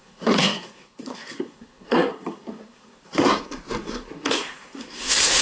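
Cardboard laptop box being handled and worked open: a series of short scrapes and rustles, roughly one every second or so, with quiet between them.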